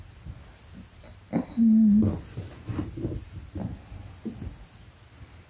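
Ground sausage meat being scooped by hand into a cloth dish towel: faint soft squishing and small knocks. About one and a half seconds in, a brief steady-pitched voice-like sound is the loudest thing heard.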